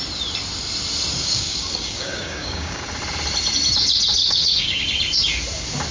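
Small birds chirping over a steady background hiss, with a rapid trill of repeated high chirps a little past the middle.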